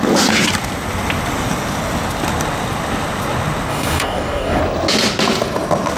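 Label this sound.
skateboard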